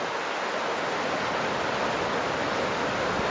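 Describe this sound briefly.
River water rushing over a low concrete weir and churning into white water below it: a steady, even rushing noise.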